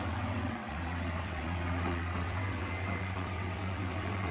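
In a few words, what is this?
diesel engine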